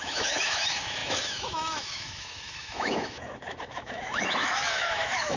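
Electric radio-controlled trucks driving on loose dirt: the motors whine up in short bursts of throttle while the tyres scrabble and spray dirt, loudest about four and a half seconds in.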